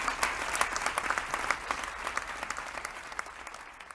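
Audience applauding, the clapping fading away steadily toward the end.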